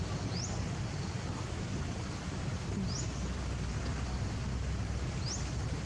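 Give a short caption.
Outdoor ambience: a steady low rumble and hiss.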